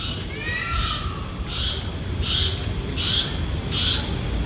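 Birds calling: a couple of downward-slurred chirps in the first second, then a run of about six short, raspy high calls, each a little under a second after the last.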